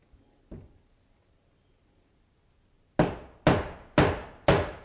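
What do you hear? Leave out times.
Hammer blows.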